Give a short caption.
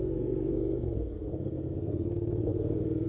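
Honda NC700's parallel-twin engine pulling at low revs on a dirt track.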